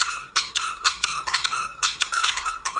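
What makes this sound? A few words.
squeaky toy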